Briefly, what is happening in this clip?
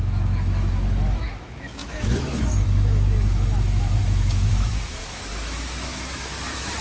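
Ferrari V8 supercar engines running in slow town traffic.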